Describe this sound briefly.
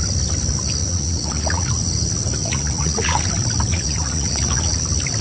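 Moving water: a steady low rumble with many small splashes and drips scattered through it, and a steady high hiss above.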